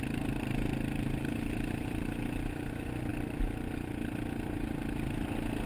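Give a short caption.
Honda ATV's single-cylinder engine running steadily at a constant trail speed, heard from the rider's helmet.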